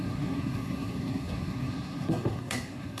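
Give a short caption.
Long metal spoon knocking and clinking against a metal cooking pot while rice is stirred into boiling broth.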